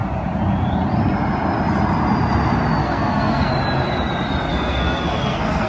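A car driving past on the road: tyre and engine noise swells to a steady rush, with a high whine that slowly falls in pitch as it goes by.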